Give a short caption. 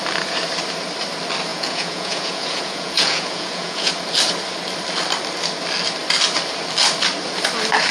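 Clear plastic packaging crinkling and a cardboard package insert being handled and pulled apart: an irregular run of sharp crackles and rustles.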